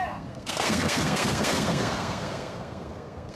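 Anti-aircraft gunfire: a loud report about half a second in, rumbling and dying away over about two seconds.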